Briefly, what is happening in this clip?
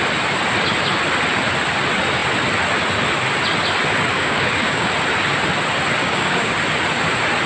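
Steady rushing of flowing river water, even throughout, with a few faint high chirps now and then.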